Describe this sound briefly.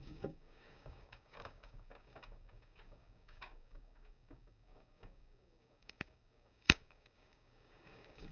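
Fresh celery stalks snapped, twisted and crushed by hand, close-miked: a series of sharp cracks with wet, fibrous crunching and tearing between them.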